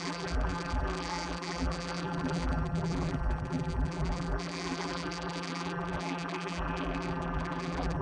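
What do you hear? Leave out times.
Airliner jet engines running, with heavy wind buffeting on the microphone.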